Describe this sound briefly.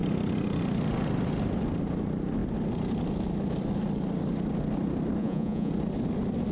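Racing go-kart engine running continuously at race speed, heard onboard the kart, with no breaks in the sound.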